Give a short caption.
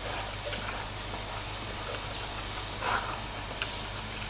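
Close-up chewing of a raw green bean.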